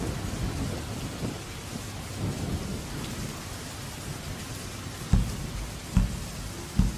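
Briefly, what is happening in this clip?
Steady heavy rain fading in.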